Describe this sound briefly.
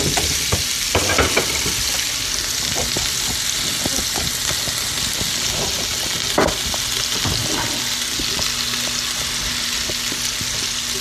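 Shrimp teriyaki in oyster sauce and honey sizzling in a frying pan as it is stirred, with a utensil knocking against the pan now and then.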